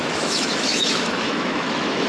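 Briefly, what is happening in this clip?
River water flowing and rushing steadily.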